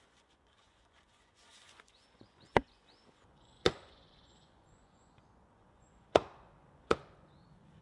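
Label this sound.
axe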